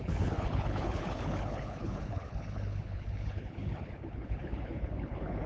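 Wind buffeting the microphone over the rush of sea water along a sailing catamaran's hulls while under way.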